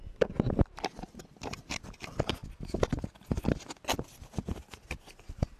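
Handling noise from a GoPro Hero 3 White Edition in its sealed waterproof housing: an irregular string of clicks, knocks and scrapes on the housing, heard through the camera's own microphone.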